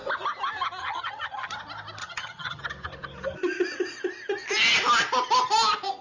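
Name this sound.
laughter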